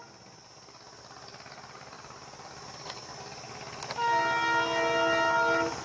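Diesel locomotive horn sounding: a short blast at the start, then a longer, louder blast of about a second and a half near the end. Underneath, the rumble of the approaching train grows steadily louder.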